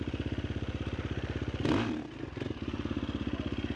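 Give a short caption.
Husqvarna FX350's four-stroke single-cylinder dirt bike engine running under load, its revs rising and falling with the throttle while riding. Scattered sharp knocks and clatter come through as the bike goes over rocks.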